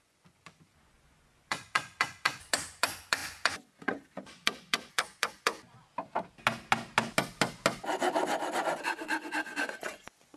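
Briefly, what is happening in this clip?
Hand carpentry on wooden boards.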